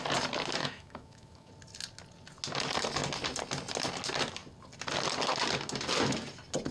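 Plastic beef jerky bag crinkling as it is handled, in three bouts of crackling with short pauses between.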